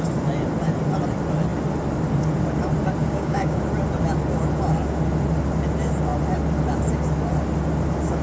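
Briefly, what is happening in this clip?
Steady airliner cabin noise: the constant drone of engines and airflow with a low hum, and faint murmuring voices beneath it.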